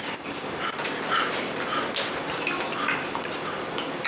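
A baby's striped soft-toy rattle shaken, rattling most busily in the first second, then in a few sparse clicks, with a few short, faint infant sounds in between.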